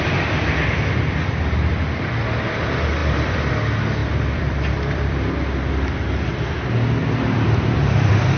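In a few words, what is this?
outdoor ambience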